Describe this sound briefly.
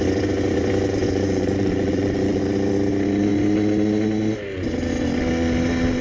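Small orange supermoto-style motorcycle being ridden, heard from the rider's seat.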